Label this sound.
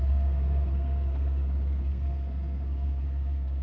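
tractor engine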